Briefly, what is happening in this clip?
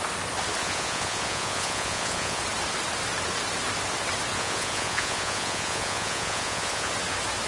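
Steady typhoon rain falling on a garden, an even hiss with a few faint drop ticks.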